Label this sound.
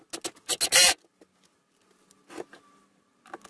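impact driver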